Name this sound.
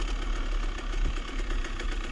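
dirt bike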